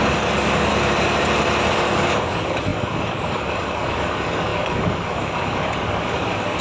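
Fishing boat's engine running steadily under way at sea, mixed with wind on the microphone and rushing water. About a third of the way in, the sound turns a little quieter and duller.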